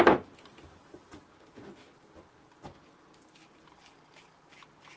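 Hands pressing and smoothing double-sided carpet tape around a LARP sword's plastic pipe core: one short, loud rub or scrape just after the start, then faint scattered rustles and light taps as the core is handled and turned.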